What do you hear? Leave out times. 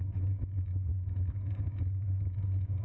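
Steady, loud low rumble of a bicycle rolling over pavement, picked up as frame vibration by a seat-post-mounted GoPro in its housing, with small irregular knocks from bumps in the surface.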